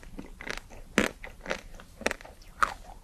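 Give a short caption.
Close-miked biting and chewing of a crisp pink chocolate-coated ice cream bar: sharp crunches and crackles of the coating throughout.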